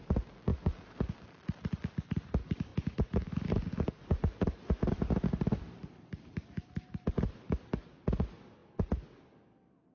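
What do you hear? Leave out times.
Aerial fireworks firing in rapid volleys: a dense run of sharp shots and bangs.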